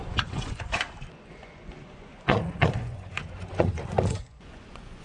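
Bicycle wheels thumping up onto and down off a wooden log, with tyres rolling close by on asphalt. There are several knocks and thumps, the loudest a little over a second apart around the middle.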